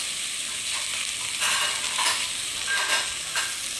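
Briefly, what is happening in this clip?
Chopped vegetables sizzling in coconut oil in a stainless steel pot, a steady frying hiss, with a metal spoon clinking and scraping against the pot a few times as they are stirred.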